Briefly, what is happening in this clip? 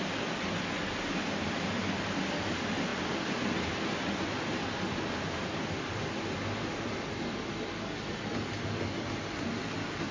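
Model railway in operation: a steady rushing hiss from the running trains.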